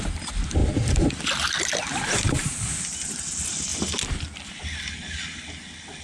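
Scattered knocks and clatter of gear being handled aboard a small fishing boat, with a sharp click about four seconds in, then quieter.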